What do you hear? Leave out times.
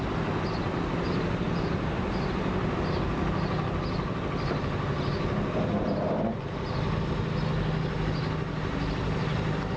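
Town traffic noise: vehicle engines running steadily as a continuous hum.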